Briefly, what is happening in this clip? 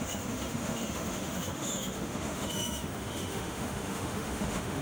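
Tractor-driven straw reaper with its loading conveyor running, giving a steady mechanical clatter.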